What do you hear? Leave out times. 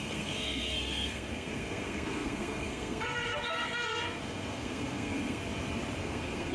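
A Btali BT 1800 HPW 3 HP pressure washer runs steadily under test at full pressure, its water jet hissing, with street traffic behind.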